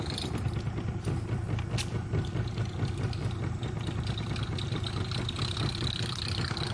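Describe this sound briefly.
Small boat engine running steadily with a constant low hum. A higher whir comes and goes several times over it.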